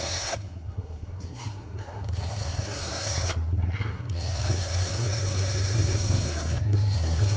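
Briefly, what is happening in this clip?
Makita cordless drill run in short, stop-start bursts with its bit pressed against a thin-walled metal gas canister.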